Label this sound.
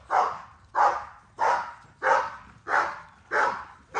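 dog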